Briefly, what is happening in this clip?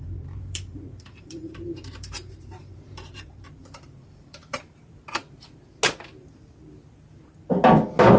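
Hand snips trimming a cardboard template, a few scattered faint snip clicks.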